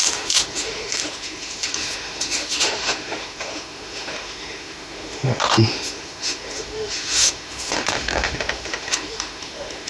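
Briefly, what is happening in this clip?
Black electrical tape being peeled by hand off a wrapped package, making irregular crackles and sticky ripping.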